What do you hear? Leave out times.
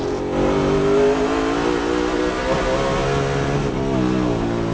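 Mustang race car's V8 engine heard from inside the cockpit at racing speed. The revs fall and rise repeatedly with breaks at the gear changes as the car brakes into corners and accelerates out of them.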